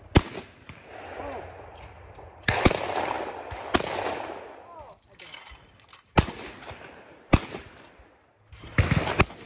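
Shotgun shots: several sharp reports a few seconds apart, then a quick cluster of reports near the end. Voices talk faintly in between.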